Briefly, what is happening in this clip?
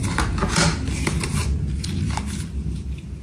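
Topps baseball cards being slid and flicked one by one through a hand-held stack: faint rustling with scattered light clicks and taps.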